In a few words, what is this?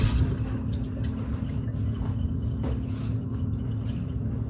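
water tap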